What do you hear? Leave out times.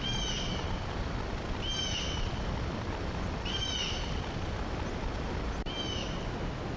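An animal calling over and over.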